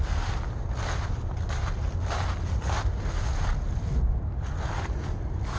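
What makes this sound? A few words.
footsteps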